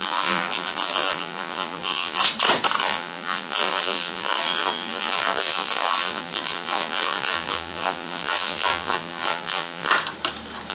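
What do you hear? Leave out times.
Small scissors snipping through a thin clear acetate plastic sheet, an irregular run of sharp snips with crinkling of the plastic as it is turned.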